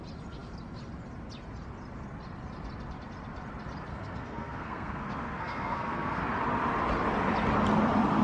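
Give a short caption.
A Hankai Tramway Mo501-type tram pulling away and coming closer.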